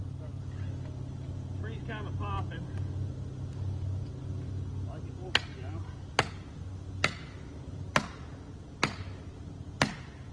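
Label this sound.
hammer blows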